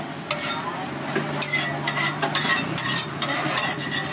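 Metal utensils scraping and clicking on a flat iron griddle over a steady frying sizzle, with a quick run of clicks a little past the middle.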